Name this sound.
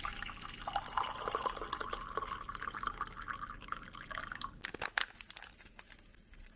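water pouring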